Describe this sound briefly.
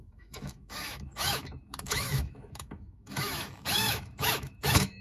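A bolt being driven into the engine's anti-vibration mount with a long-shafted driver.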